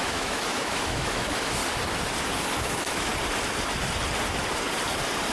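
Wind buffeting the microphone over the rush of water past a moving boat: a steady, gusty rushing noise that cuts off suddenly near the end.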